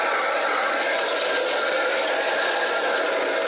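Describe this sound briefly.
Steady roar of a commercial gas wok burner under a wok of fried rice, with a few faint scrapes of a steel ladle against the wok.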